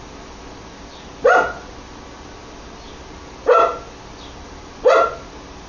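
A dog barking: three short barks, about a second and a half to two seconds apart.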